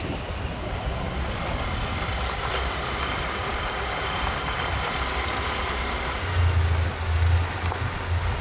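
Wind rushing over the microphone, a steady noise that turns into heavier low buffeting gusts from about six and a half seconds in.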